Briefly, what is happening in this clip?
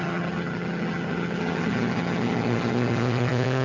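Race car engine heard from inside the cockpit at racing speed. Its pitch climbs steadily on each straight and drops off into each turn, several times over, as the car laps a short oval.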